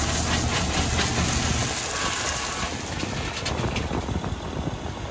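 Case TV380 compact track loader's diesel engine running as its bucket tips crushed granite gravel into a utility trailer, the stones pouring and rattling onto the trailer bed. The engine's low hum drops off about one and a half seconds in.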